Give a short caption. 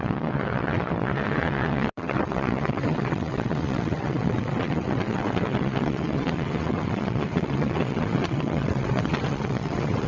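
Steady wind rush buffeting the microphone over the rumble of a moving vehicle and its tyres on a gravel road.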